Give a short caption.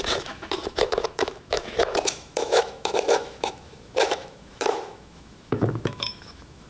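A metal blade scraping caked, decades-old dried dirt off the rubber sole of a 1930s leather baseball cleat, in quick irregular scrapes and clicks against the metal cleat plate. The scraping eases off later.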